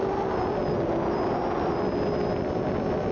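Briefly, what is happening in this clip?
Drone's Cobra C2213 2000kv brushless motors spinning 6 x 4.5 propellers, a steady whine whose pitch drifts up and down with the throttle, over a low rushing noise.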